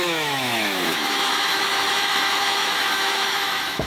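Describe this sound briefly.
Handheld electric wood planer running as it is pushed along a plank.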